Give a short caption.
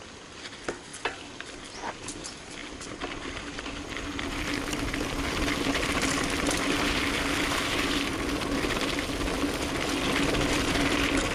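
Mountain bike riding: tyre and wind noise growing steadily louder as it gathers speed.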